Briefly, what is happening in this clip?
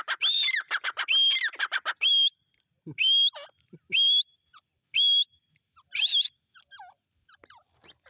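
Grey francolin calling.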